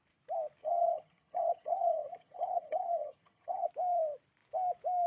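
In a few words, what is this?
dove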